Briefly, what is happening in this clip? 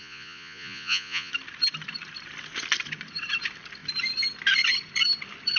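Toy car-carrier truck with die-cast cars being handled and rolled across the floor.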